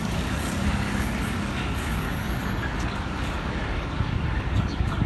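A passenger train's coaches rolling away along the track: a steady rumble of wheels on rails.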